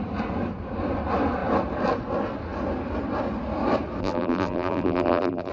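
F-35A Lightning II's single Pratt & Whitney F135 afterburning turbofan heard from the ground as the jet flies past, a loud steady rushing jet noise.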